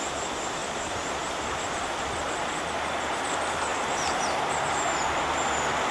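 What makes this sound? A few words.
bird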